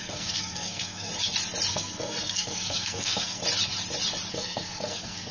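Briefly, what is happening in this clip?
Shirogami #1 carbon-steel gyuto blade being sharpened on a wet whetstone.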